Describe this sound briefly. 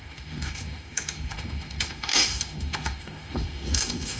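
Small plastic and metal clicks and handling rubs as a 3D printer's hotend is pushed back into the A1 extruder head and its clip area worked by hand.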